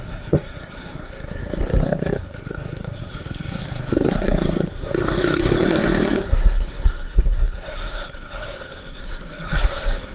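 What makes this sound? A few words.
dirt bike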